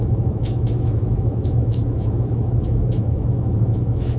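Short scratchy strokes of a Carbon CX safety razor with a Nacet blade cutting stubble, about a dozen quick strokes at irregular spacing, taken over only the residual slickness of the lather. A steady low hum runs underneath.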